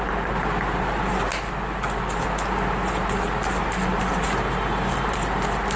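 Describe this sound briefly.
Tarot cards handled and shuffled by hand.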